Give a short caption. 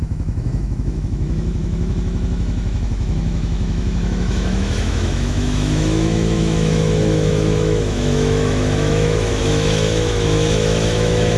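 ATV engines running.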